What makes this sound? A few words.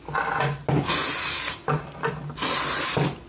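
aerosol can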